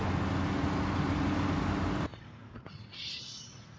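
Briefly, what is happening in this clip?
Develon hydraulic excavator's diesel engine running loudly and steadily with a low hum.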